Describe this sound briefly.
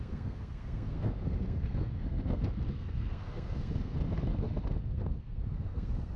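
Airflow buffeting the camera's microphone in flight under a tandem paraglider: a loud, steady low rumble broken by many short pops.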